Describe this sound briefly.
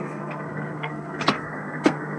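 Edison cylinder phonograph running on after the record has finished.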